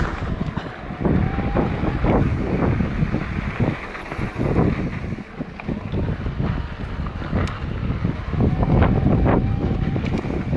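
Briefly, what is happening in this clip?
Wind buffeting the microphone over the rumble of an electric mountain bike's tyres rolling along a dirt trail, with frequent short knocks and rattles as the bike goes over bumps.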